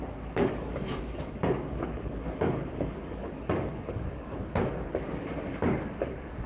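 Celebratory gunfire into the air: seven sharp shots at a steady pace of about one a second, each with an echoing tail, and a few fainter pops between them.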